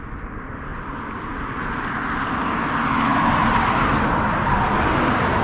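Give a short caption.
Cars passing on a highway.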